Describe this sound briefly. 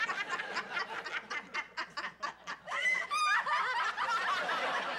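Two women laughing hard together in quick, repeated bursts.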